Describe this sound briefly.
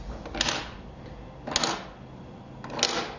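Plastic Guess Who? character frames being flipped down one at a time on the game board.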